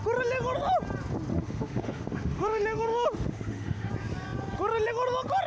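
Voices shouting three drawn-out, high-pitched yells about every two seconds, each swooping up at the start and dropping off at the end, over a steady outdoor rumble with wind on the microphone.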